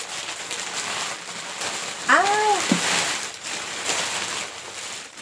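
Plastic shipping bag rustling and crinkling as a wrapped handbag is pulled out of it, with one short vocal sound from the woman about two seconds in.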